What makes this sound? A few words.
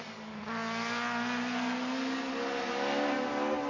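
race car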